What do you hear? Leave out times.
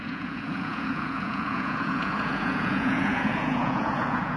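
Street traffic noise, with a vehicle passing close by.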